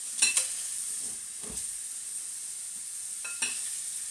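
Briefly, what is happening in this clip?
Kitchen tap running steadily into a bowl, filling it with water to cover dry ramen noodles for the microwave.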